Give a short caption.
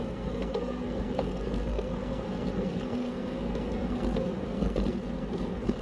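Steady rush of wind over the microphone of a camera on a racing bicycle moving at speed.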